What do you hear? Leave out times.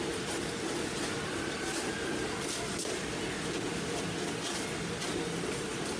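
A paintbrush dabbing and scrubbing acrylic paint onto a heavily textured canvas: light scratchy strokes and scattered taps over a steady low room hum.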